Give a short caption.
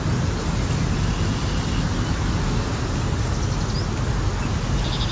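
Steady low wind rumble on the microphone over choppy water.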